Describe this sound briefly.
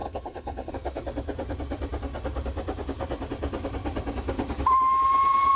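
Narrow-gauge steam locomotive working a train toward and past, its rapid exhaust beats growing steadily louder.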